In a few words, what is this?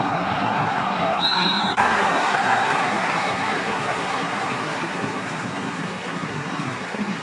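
crowd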